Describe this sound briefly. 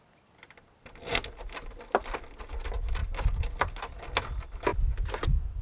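A bunch of keys jangling and clinking in a garage door lock as the lock and handle are worked.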